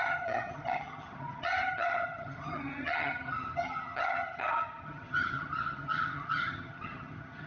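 A dog barking repeatedly: short, sharp barks in twos and threes for about five seconds, then fainter barks.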